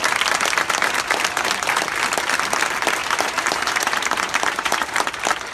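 Crowd of football supporters applauding, with many sharp hand claps close by over the steady clatter of the wider crowd.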